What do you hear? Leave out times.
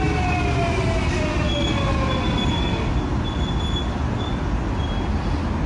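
Electric commuter train braking into the station.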